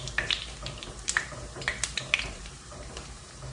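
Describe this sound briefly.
Donut deep-frying in sunflower oil.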